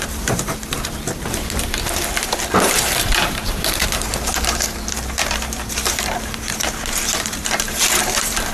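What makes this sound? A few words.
plastic straps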